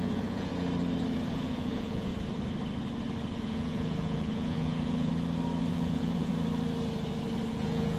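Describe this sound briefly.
Caterpillar C15 diesel engine of a Pacific P16 off-road logging truck, hauling a full load of logs. Its pitch rises and falls several times, and it grows slowly louder as the truck comes closer.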